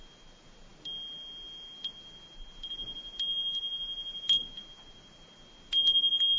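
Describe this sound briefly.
Brass suzumushi wind chime (Japanese furin) ringing in the breeze: its clapper strikes it at irregular moments, each clink renewing one clear, high, lingering tone. The strikes come singly and in small clusters.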